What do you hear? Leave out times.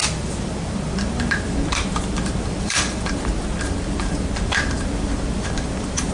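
Small hand-tool clicks and clacks as a screwdriver takes out the self-tapping M3 screws of a Proxxon KT70 X/Y table's end cap and the cap and metal parts are handled: about seven sharp, irregular ticks.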